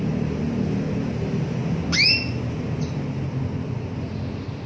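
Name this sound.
canary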